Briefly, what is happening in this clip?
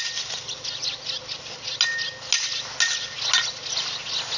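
A hammer striking a steel tethering stake, driving it into the ground.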